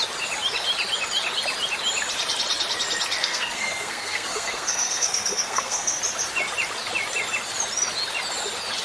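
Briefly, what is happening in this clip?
A dense chorus of many small songbirds chirping and trilling, overlapping without pause, over a steady hiss of running water.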